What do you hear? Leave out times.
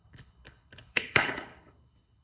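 Knipex step cut cable shears cutting through 4-gauge stranded copper cable: a few light clicks.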